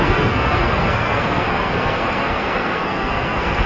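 Small waves washing onto a sandy beach: a steady hiss of surf.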